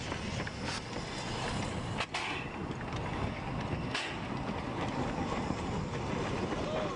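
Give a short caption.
Kč4 narrow-gauge (750 mm) steam locomotive running past and pulling away, a steady rumble of the engine and wheels on the track broken by a few sharp knocks.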